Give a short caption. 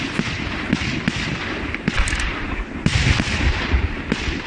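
Aerial firework shells bursting in quick succession at a fireworks display.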